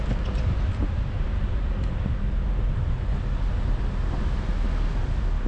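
Steady low rumble of a car driving on a snow-covered street, with wind buffeting the microphone.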